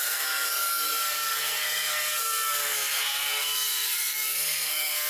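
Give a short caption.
A 4.5-inch angle grinder grinding into the steel top edge of a pickup truck door, its motor pitch wavering under load.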